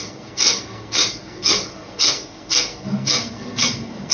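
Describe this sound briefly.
Kapalabhati breathing.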